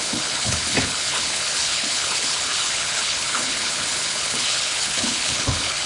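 Chicken sizzling steadily in a hot, oil-free pan under a grill press, with a few faint knocks in the background.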